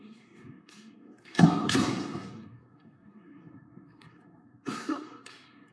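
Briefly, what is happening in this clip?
Kendo bout.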